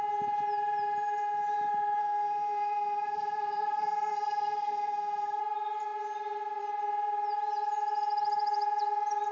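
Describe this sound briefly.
A steady, unwavering siren-like tone at one fixed pitch with overtones, held without a break. It is an unidentified mystery sound that the listener took for a siren.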